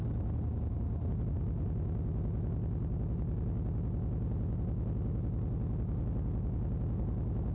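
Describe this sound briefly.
Motorcycle engine running under way, heard loud from a camera mounted on the bike, its note shifting a couple of times as the speed changes.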